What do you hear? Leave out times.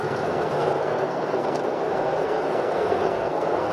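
Steady running noise heard inside the cabin of a JR KiHa 85 series diesel express train at speed: an even rumble of wheels on rail and the train's running gear.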